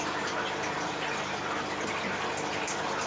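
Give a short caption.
Aquarium water circulating steadily, with scattered small pops and splashes and a faint steady pump hum underneath.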